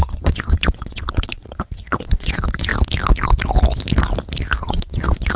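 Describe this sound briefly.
Wet, close-up mouth sounds right on the microphone: a dense, irregular run of tongue clicks, lip smacks and licking against the Tascam DR-40X recorder's built-in mic capsules.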